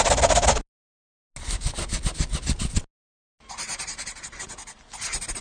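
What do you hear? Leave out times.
Pen scribbling on paper, in several bursts of quick scratching strokes, each cut off sharply into dead silence; the last burst is softer.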